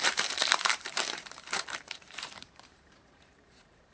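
Trading-card pack wrapper crinkling and crackling as it is torn open by hand, stopping about two and a half seconds in.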